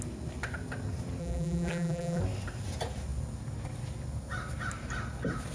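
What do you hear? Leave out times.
A few faint knocks and clinks of an oil filter wrench straining on a stuck oil filter housing.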